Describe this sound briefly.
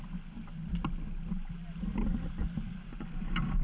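Wind buffeting the microphone over the rush of water along a Half Ton racing sailboat's hull under sail, with scattered clicks and knocks from deck gear and winches.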